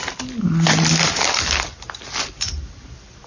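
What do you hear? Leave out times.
Clear plastic bag crinkling and metal costume jewelry (bangles and chains) clinking and jingling as hands rummage through a tangled pile, in irregular small rustles and clicks.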